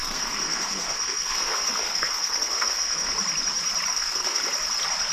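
Small creek running steadily, with a steady high-pitched insect drone over the water.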